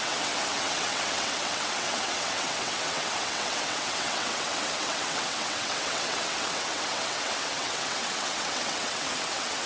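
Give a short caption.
Tiffany Falls pouring into its plunge pool from close by: a steady, even rush of falling water, mostly hiss with little low rumble.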